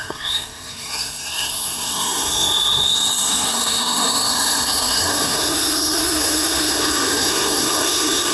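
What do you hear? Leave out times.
Align T-Rex 500 electric RC helicopter spooling up.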